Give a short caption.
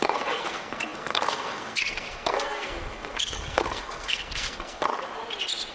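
Tennis rally on a hard court.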